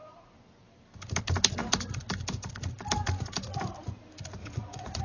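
Handheld scientific calculator's keys clicking in a quick, uneven run as numbers are punched in, starting a little under a second in.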